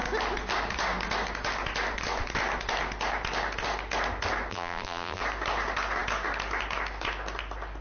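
Small group applauding: dense hand clapping that thins out and stops near the end.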